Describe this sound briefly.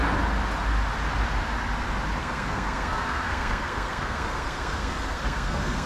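Outdoor background noise.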